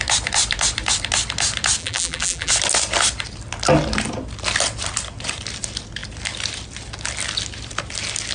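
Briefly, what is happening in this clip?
Hands scraping, stretching and folding a soft, sticky marshmallow floam slime with small foam beads: a dense run of small wet clicks and pops.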